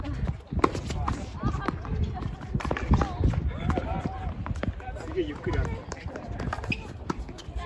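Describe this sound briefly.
A doubles tennis point on a hard court: sharp racket strikes and ball bounces, players' footsteps, and players' voices calling out.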